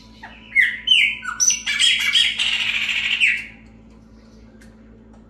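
Chopi blackbird (pássaro-preto) singing one short phrase, about three seconds long: a few clear whistled notes that each slide downward, running into a quick, harsher jumble of notes.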